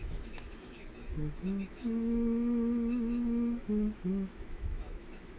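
A man humming quietly with his mouth closed: a couple of short notes about a second in, then one long held note of nearly two seconds, then two short notes near the end.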